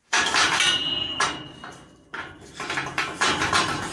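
Steel maternity-pen gate being worked: a run of metal clanks and rattles as the suckling gate swings and its bolt latch is handled, with one clank ringing on for about a second. It starts a moment in, after a brief silence.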